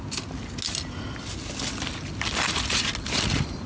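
Large green leaves and newspaper rustling and crinkling as a hand arranges them in a wicker basket, with a sharp click just under a second in and busier rustling in the second half.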